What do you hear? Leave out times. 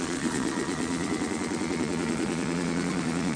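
Twin-turbo Fox-body Mustang's engine with a big camshaft firing up and running loud and uneven.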